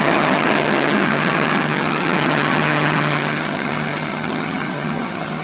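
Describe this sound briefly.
Rescue truck's diesel engine idling steadily.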